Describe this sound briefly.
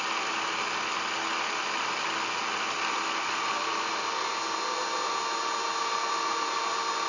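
Drill press motor running steadily while drilling holes in 3D-printed resin cams.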